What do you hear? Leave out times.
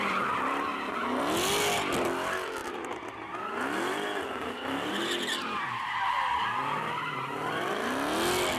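Dodge Charger Hellcat's supercharged V8 revving up and down again and again while its rear tyres spin and squeal through donuts.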